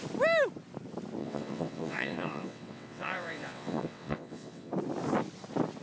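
A man's loud, wordless whoop, rising and falling, about half a second in, then two shorter calls around two and three seconds in, all over steady wind buffeting the microphone on a sailboat under sail.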